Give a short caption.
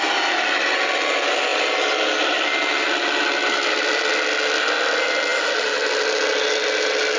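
Electric hydraulic pump of a 1:14.5 scale Wedico RC CAT 345D LME excavator whining as it works the boom and bucket, its steady tone dropping in and out in stretches as the controls are moved.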